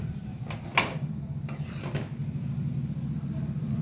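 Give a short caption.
Wooden spatula stirring cooked potatoes in a stainless-steel kadhai, scraping and knocking against the pan with a few sharp taps.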